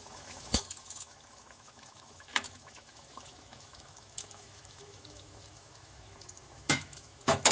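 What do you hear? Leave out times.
Matar paneer gravy simmering in a non-stick pan with a steady soft bubbling hiss.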